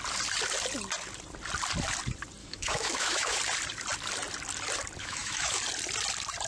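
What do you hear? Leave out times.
Shallow muddy water splashing and sloshing in uneven bursts as fish are put into a woven basket held down in the water, with wading through the shallows.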